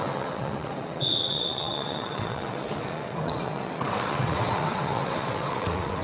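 Basketball game sounds: the ball bouncing on the court and sneakers squeaking in short high-pitched chirps, with players' voices in the background.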